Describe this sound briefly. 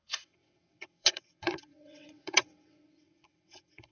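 Small objects handled on a wooden workbench: a handful of sharp clicks and knocks.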